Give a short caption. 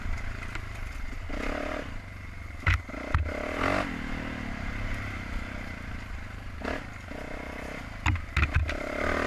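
Yamaha YZ450F four-stroke dirt bike engine running and rising and falling with the throttle on a rocky trail climb.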